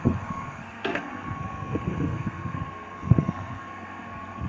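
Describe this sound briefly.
A Hitachi hydraulic excavator's diesel engine runs under load as it digs and swings, with a steady high-pitched whine running through.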